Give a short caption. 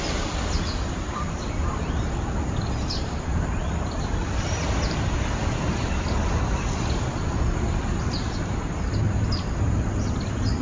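Steady outdoor rumble and hiss.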